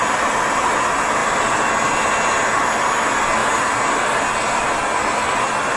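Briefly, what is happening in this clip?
Electric heat gun running steadily, its fan blowing a constant whoosh of hot air with a faint steady whine, as it is moved over wood-burning paste on denim.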